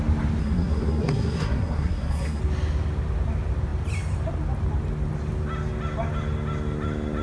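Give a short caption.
Outdoor background of a steady low rumble from street traffic.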